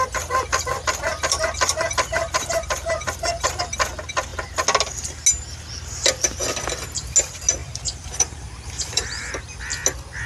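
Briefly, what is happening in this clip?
Scattered sharp metallic clicks and taps from hand work on the fuel injection pump of an old stationary Ruston diesel engine, over a low steady hum. Hens cluck in short runs in the background.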